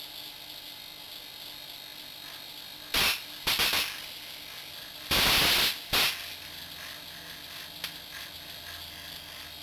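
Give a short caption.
High-voltage arcing from a rig of microwave-oven transformers as a probe is held against the internals of a waterlogged photocopier.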